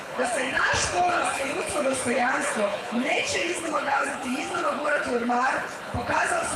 Zagreb Pride 2011. 4 - Recapitulation of the first 10 years
recapitulation of the first 10 years